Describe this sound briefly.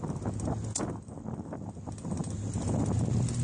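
Wind buffeting the microphone of a phone held out on a selfie stick while riding a bicycle.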